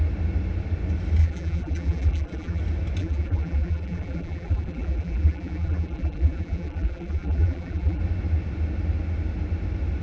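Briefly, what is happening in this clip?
Steady low rumble of airflow and engine noise inside a Boeing 737-800 cockpit on approach.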